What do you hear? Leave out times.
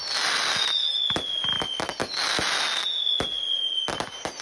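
Aerial fireworks going off.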